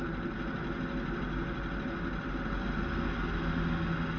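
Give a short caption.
Bus engine running steadily at low parade speed, with road noise, picked up by a camera mounted on the outside of the bus.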